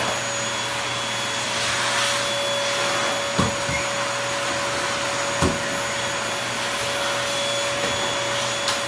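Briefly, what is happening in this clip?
Vacuum cleaner running steadily, its motor whine holding one pitch over an even rushing noise. A few brief knocks and clicks break through now and then.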